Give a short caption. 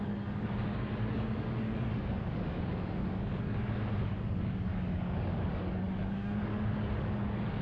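Snowmobile engine running steadily under way on the trail.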